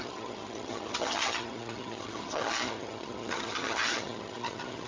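Knife slicing through cooked venison steak on a cutting board: a few separate soft slicing strokes, each a short scrape, with a light tap of the blade near the end.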